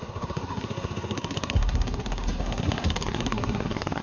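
Royal Enfield motorcycle engines running with a rapid, even beat, growing louder as the bikes ride up and past through a bend. Heavy low thumps come in from about two seconds in.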